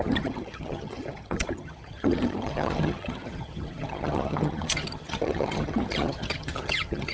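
Water lapping and slapping against a small boat's hull, with wind on the microphone and a few sharp clicks or knocks, one about a second in and another about four and a half seconds in.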